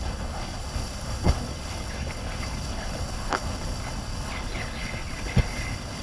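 A single sharp click about halfway through, over faint outdoor background noise.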